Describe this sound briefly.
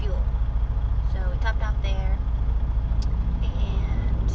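A semi-truck's diesel engine idling with a steady low rumble, heard inside the cab under a woman's talking.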